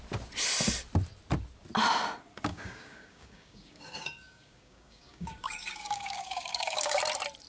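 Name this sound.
pouring water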